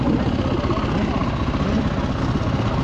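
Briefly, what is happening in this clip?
Off-road motorcycle engine running steadily at low revs, with faint voices in the background.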